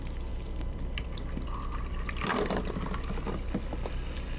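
Carbonated water poured from a plastic bottle into a glass with ice, with one sharp clink about halfway through.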